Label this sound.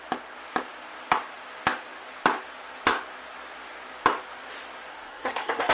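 mallet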